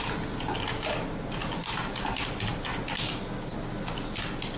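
Typing on a computer keyboard: irregular key clicks, a few a second, with one sharper click about two seconds in.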